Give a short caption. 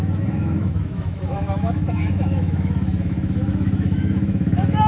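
A motor vehicle engine runs with a steady low rumble.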